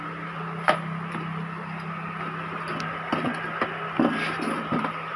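Hands unplugging a printer's power cord and handling the cables: a few scattered light knocks and clicks over a steady low hum.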